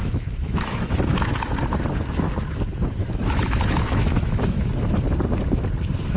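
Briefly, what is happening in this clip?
Wind buffeting the microphone of a camera riding down a dirt downhill track on a mountain bike, with a steady rumble and many small knocks and rattles from the bike over rough ground.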